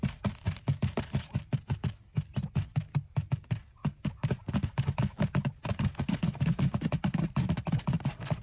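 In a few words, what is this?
quail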